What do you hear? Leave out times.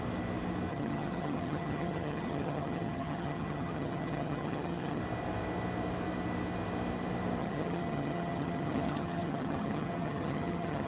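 Jet airliner cabin noise in flight: a steady hum of engines and airflow, with several constant engine tones including a thin high whine.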